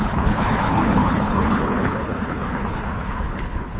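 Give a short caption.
A car driving past on the street.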